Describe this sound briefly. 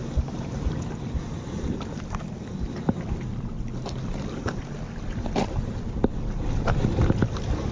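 Wind and water noise from jetty rocks, broken by sharp knocks and clatter from handling the fishing rod and reel.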